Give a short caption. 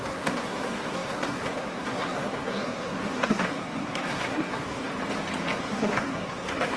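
Brother MFC-L2730DW laser all-in-one making a copy: the document feeder pulls the original through and the print engine runs with a steady mechanical whir and intermittent clicks.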